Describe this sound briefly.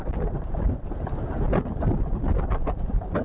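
Wind buffeting the microphone: a loud, unbroken low rumble with irregular crackles.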